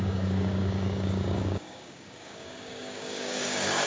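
Kubota DC70 combine harvester's engine droning steadily; it cuts off abruptly about two seconds in. A quieter engine sound then swells toward the end and eases off.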